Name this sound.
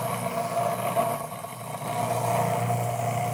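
food processor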